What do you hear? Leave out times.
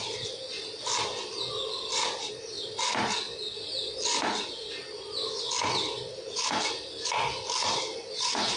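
Kitchen knife slicing fresh ginger into thin strips on a wooden chopping board.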